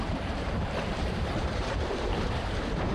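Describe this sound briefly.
Wind buffeting the microphone with a steady low rumble, over the wash of choppy sea water.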